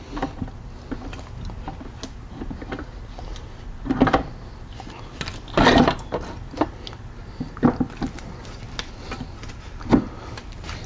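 Metal parts of a VW transaxle clunking and clicking as the gear carrier assembly is lowered into the aluminium case and onto the main shaft and reverse idler shaft. There are several separate knocks, the loudest about five and a half seconds in.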